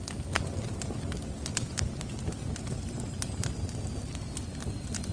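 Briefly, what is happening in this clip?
Fire crackling: irregular sharp pops and snaps over a steady low rumble.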